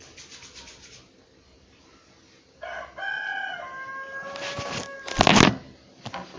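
A rooster crowing once, a call of about two and a half seconds ending in a long held note. Right after it comes a loud, short burst of noise.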